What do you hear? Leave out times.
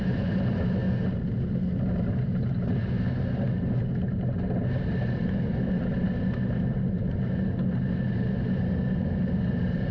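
A motor vehicle's engine running loud and steady, with no clear revving or pauses.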